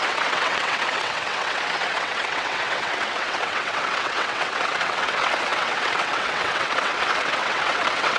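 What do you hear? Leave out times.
Water running steadily down an open split guadua bamboo channel, an even rushing splash.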